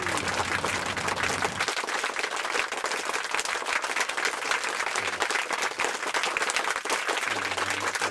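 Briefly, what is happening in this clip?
Applause.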